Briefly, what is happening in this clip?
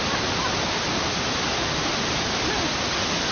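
Waterfall pouring onto rocks close by.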